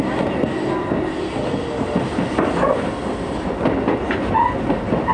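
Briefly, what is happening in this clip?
Hokuso Railway 9000 series commuter train running, heard from inside the car: a steady rumble of wheels on rail with scattered clicks.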